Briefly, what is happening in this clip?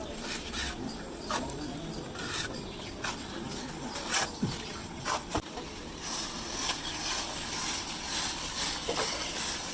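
Hand float rubbing and scraping over freshly applied cement plaster on a wall, an irregular gritty scrape, with scattered light taps and clicks of the tools.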